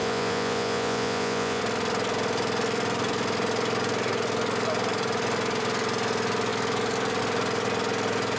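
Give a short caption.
Engine of a wooden longtail river boat running steadily under way, heard from on board.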